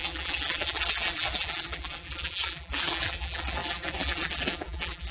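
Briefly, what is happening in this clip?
Foil wrapper of a Magic: The Gathering collector booster pack being torn open and crinkled by hand.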